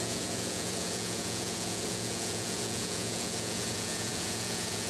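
Motorboat under way at speed: a steady engine drone with a low throb, under a constant rush of wind and water.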